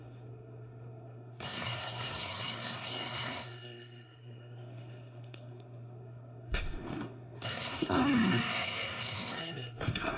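Desk telephone ringing twice, each ring lasting about two seconds, with a pause between. There is a sharp knock just before the second ring.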